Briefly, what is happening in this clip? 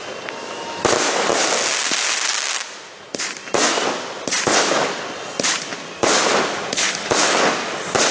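Aerial fireworks display: a rapid, irregular string of shell bursts and sharp bangs, with crackling between them.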